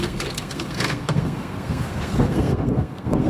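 Wind buffeting the microphone outdoors, a rough, gusting rumble, with a few clicks from the glass door being pushed open.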